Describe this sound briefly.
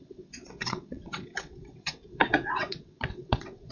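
Trading cards and plastic card holders being handled on a table: an irregular scatter of quick clicks and short scrapes, about a dozen in all.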